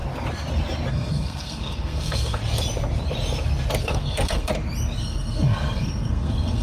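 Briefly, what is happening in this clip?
Socket wrench with an 18 mm socket on a long extension undoing an engine mount's lower bolt through the subframe: scattered metallic clicks and taps at irregular intervals as the tool is turned and shifted.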